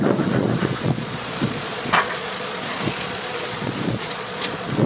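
Honey bees buzzing in flight around an open hive, the pitch rising and falling as single bees pass close. A single click sounds a little over one and a half seconds in.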